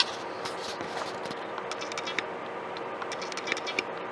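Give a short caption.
Steady hum of a desktop PC's fans running near full speed while the CPU is under a Prime95 stress load.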